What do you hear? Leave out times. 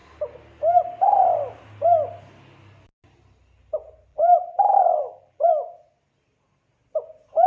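Spotted dove cooing: three phrases, each a run of four or five rising-and-falling coos, with short gaps between phrases.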